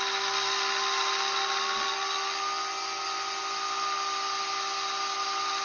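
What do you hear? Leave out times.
Mini metal lathe running while its tool bit cuts an aluminium bar: a steady motor whine with a higher cutting tone over hiss.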